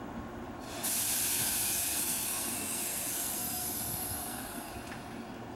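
Tobu 8000 series electric train letting out compressed air from its brakes: a sudden loud hiss about half a second in that fades away over a few seconds. Under it is the steady low hum of the standing train.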